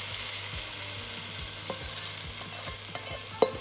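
Hot tempering oil (tadka) with fried onions, cumin and mustard seeds sizzling as it is poured into a pot of yogurt curry (kadhi), the hiss slowly fading. A spatula scrapes the frying pan with light ticks, and there is one sharp knock about three and a half seconds in.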